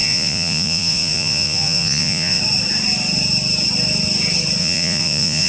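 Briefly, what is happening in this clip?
Steady high-pitched drone of insects.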